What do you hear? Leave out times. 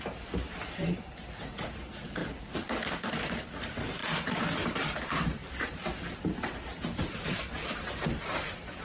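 Cardboard shipping boxes being handled and opened, with irregular scrapes, rustles and knocks of cardboard.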